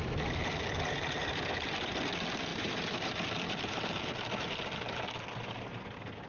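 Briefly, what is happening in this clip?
Water jets of a PDQ ProTouch automatic car wash spraying the truck, heard from inside the cab.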